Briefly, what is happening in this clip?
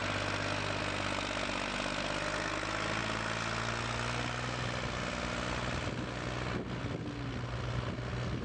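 Farm tractor's diesel engine running steadily while hauling a loaded trolley of sand, the front wheels lifting under the load.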